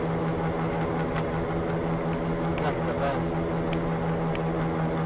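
Loud, steady vehicle engine drone: one constant low hum with its overtones over a dense noise bed, with a few faint clicks.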